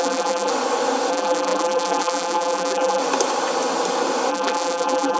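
A steady buzzing hum with a few faint clicks a little past halfway.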